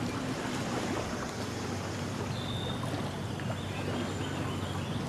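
Small lake waves lapping on a sandy shore with wind, over a low steady hum. A brief high chirp sounds about two and a half seconds in.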